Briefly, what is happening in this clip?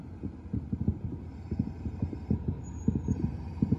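KiHa 40 diesel railcar rattling in with rapid, uneven knocks from its wheels and running gear.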